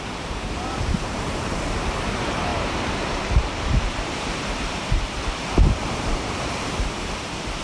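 Surf washing onto a sandy beach, a steady hiss of waves, with wind buffeting the microphone in low thumps that come strongest a few times around the middle.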